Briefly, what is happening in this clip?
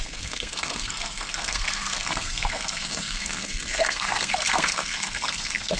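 Water trickling and splashing.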